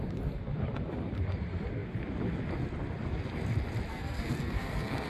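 Wind buffeting the microphone outdoors, a steady low rumbling noise.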